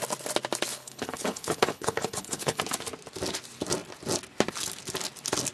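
Disposable plastic piping bags filled with buttercream crinkling as they are handled and laid down, a dense, irregular run of rustles and crackles.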